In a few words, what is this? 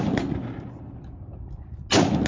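pistol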